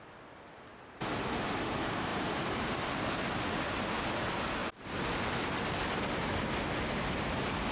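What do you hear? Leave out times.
Loud, steady rushing of whitewater rapids in a mountain river.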